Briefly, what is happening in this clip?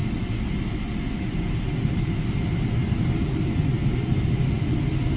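Cabin noise of a Boeing 777-300ER beside its GE90-115B engine while taxiing: a steady rumble with a faint steady whine.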